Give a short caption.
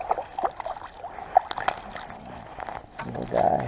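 Spinning reel being cranked to bring in a hooked brook trout, a steady winding with light ticks.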